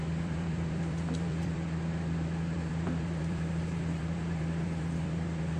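A steady low mechanical hum with an even hiss, like a running fan or appliance motor. A couple of faint scraping ticks come from the metal ice-cream scoop on the frozen ice cream.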